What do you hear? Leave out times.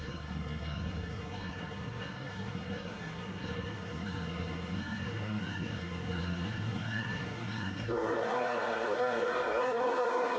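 CSX diesel locomotive approaching with its engine rumble building steadily louder.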